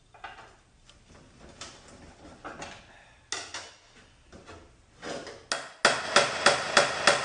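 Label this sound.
hammer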